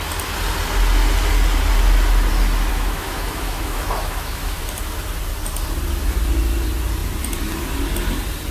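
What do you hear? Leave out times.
A steady low hum.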